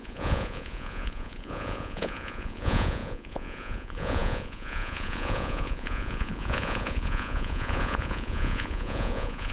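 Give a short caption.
Mountain bike on a trail ride.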